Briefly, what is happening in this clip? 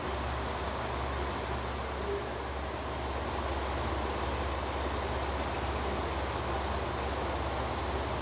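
KiHa 185 diesel railcar idling at the platform, a steady low engine drone with no change in speed.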